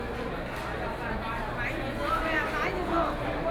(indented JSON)
{
  "title": "Qingdao E. Rd., Taipei City - Packed with people on the roads",
  "date": "2014-03-30 14:58:00",
  "description": "Packed with people on the roads to protest government, Walking through the site in protest, People cheering, Public participation in protests will all nearby streets are packed with people, The number of people participating in protests over fifty\nBinaural recordings, Sony PCM D100 + Soundman OKM II",
  "latitude": "25.04",
  "longitude": "121.52",
  "altitude": "15",
  "timezone": "Asia/Taipei"
}